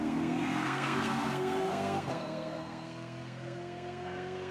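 Aston Martin V8 Vantage GT4's V8 engine at full throttle, loud as the car passes close by. About two seconds in the level drops, and the engine carries on with a steadier, slowly rising note as the car pulls away up the hill.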